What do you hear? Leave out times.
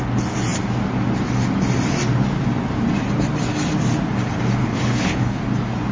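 Marker pen writing on paper: faint, short scratchy strokes at irregular intervals as small circled letters and lines are drawn, over a steady low hum.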